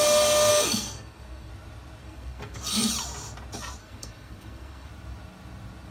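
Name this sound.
sail winch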